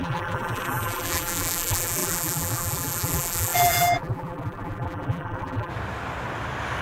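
Handheld breathalyzer beeping once, briefly, about three seconds in, just as a high hiss stops, over steady outdoor background noise with a low hum.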